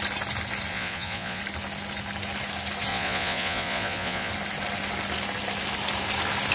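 Breadcrumb-coated potato patties (aloo tikki) frying in hot oil in a pan: a steady sizzle with fine crackles throughout.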